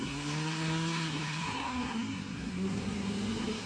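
Small off-road 4x4's engine revving up and down under load as it climbs out of a dirt ditch, its pitch dropping about a second in and rising again near the end.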